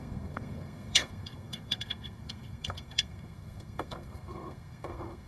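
Irregular light metallic clicks and taps of a hand tool being worked on the bolts of the Haldex AWD coupling pump, with one sharp click about a second in and two short scrapes near the end.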